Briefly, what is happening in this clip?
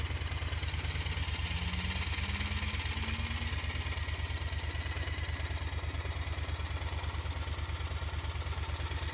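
Triumph Thunderbird 1600's parallel-twin engine idling steadily.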